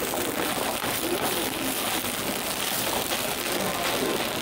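Herb rice frying faintly in a non-stick pan on a gas burner: a low, even crackle, with a few light ticks as a wooden spatula stirs it.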